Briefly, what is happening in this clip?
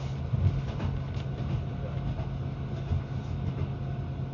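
PESA 620M diesel railcar running along the line.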